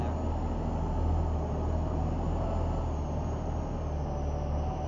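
A river tourist boat's engine running steadily under way, heard from on board. It makes a loud, even low drone with a faint whine above it, over a hiss of rushing water.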